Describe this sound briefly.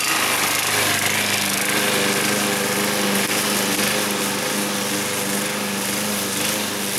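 Alpina BL 510 petrol push mower running and cutting tall, dry grass, its engine note pulsing roughly under the load.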